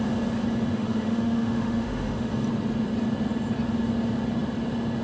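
Steady low hum over an even background hiss, with no change.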